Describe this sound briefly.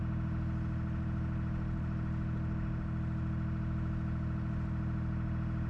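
Small ferry boat's motor running steadily under way, a constant, unchanging engine drone.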